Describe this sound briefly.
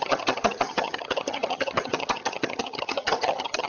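Raw eggs being beaten briskly in a glass measuring cup.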